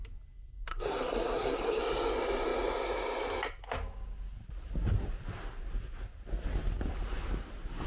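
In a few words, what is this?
speaker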